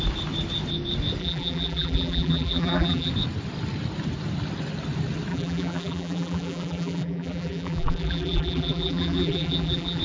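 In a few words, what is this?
animal call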